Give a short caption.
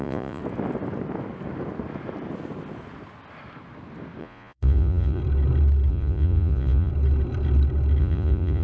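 Riding noise from a handlebar-mounted camera.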